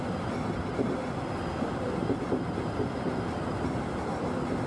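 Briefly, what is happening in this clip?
Running noise of a Tobu Utsunomiya Line local electric train at speed, heard from inside the front car.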